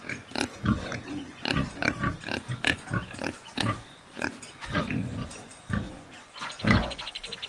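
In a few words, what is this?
goose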